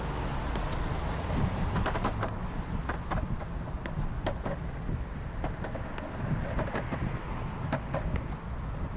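Longboard wheels rolling over a concrete sidewalk: a steady low rumble broken by frequent sharp clacks as the wheels cross the slab joints.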